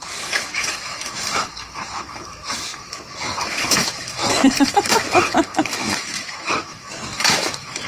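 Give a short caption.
A dog worrying a leafless branch: twigs rustling and scraping on the ground.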